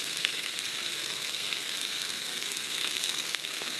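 Pork belly sizzling as it fries: a steady hiss with faint crackling pops.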